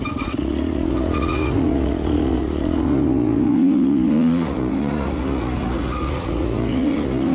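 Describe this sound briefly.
KTM EXC 250F enduro bike's single-cylinder four-stroke engine running under load on the trail, its revs rising and falling again and again. Short knocks and rattles come through now and then.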